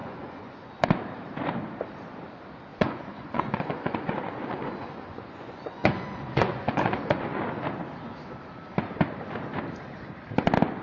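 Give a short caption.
Aerial fireworks bursting: an unbroken run of sharp bangs and crackles at irregular intervals, several close together at times, over a steady background rumble.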